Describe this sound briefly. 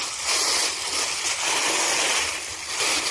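Plastic bags rustling and crinkling in several short bursts as hands rummage in them.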